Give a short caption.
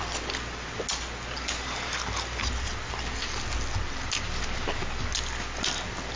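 A person chewing and biting tteokbokki (Korean rice cakes) and other food close to the microphone, with many short crisp clicks and crunches.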